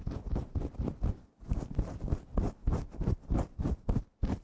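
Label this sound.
hair scratching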